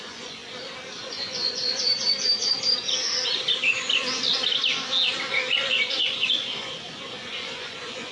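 Honeybees buzzing steadily around an open hive. Over it, from about one and a half seconds in to near seven seconds, comes a run of quick, high chirping notes: first an even series, then a quicker, varied string.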